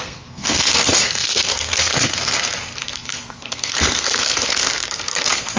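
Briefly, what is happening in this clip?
Packaging being unwrapped by hand, crinkling and tearing in fits and starts as a delivered parcel is opened.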